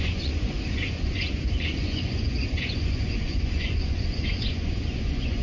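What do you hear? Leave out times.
After a brief moment of dead silence, faint, irregular short high chirps from small creatures sound over a low steady rumble.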